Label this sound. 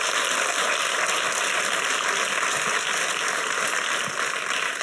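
applause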